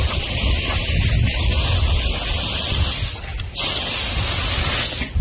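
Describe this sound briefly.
Lawn sprinkler spraying water in a steady hiss.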